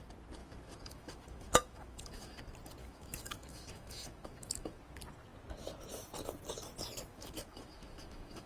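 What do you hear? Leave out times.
Close-miked chewing and slurping of soupy instant noodles. A metal fork and spoon clink sharply against a ceramic bowl a few times.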